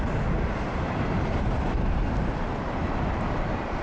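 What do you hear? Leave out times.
Double-stack intermodal freight train rolling past at about 30 mph: a steady rumble of wheels on the rails with clickety-clack.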